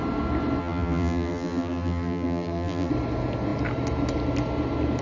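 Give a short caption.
Fusion3 3D printer running mid-print: a steady hum of its fans and motors.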